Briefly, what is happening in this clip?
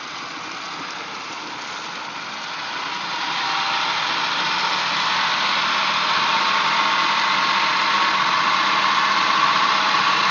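John Deere 6R-series tractor running under load as it pulls a loaded slurry spreader, growing louder as it comes closer, with a steady mechanical whine over the engine.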